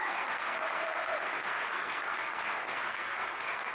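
Large indoor audience applauding steadily, a dense wash of clapping with a few voices calling out over it near the start.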